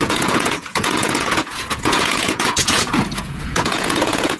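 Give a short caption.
Small hammer tapping a thin sheet-metal panel on a wooden workbench in quick runs of sharp metallic taps with brief pauses, flattening a bulge that came out the wrong way around a row of punched holes.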